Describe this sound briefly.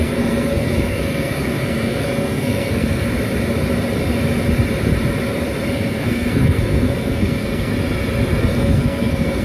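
Container freight train's wagons rolling past at speed: a steady rumble and clatter of wheels on the rails.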